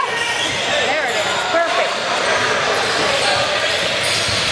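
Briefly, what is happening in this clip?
Indistinct voices of players and spectators in a large gymnasium, with a basketball bouncing on the hardwood court.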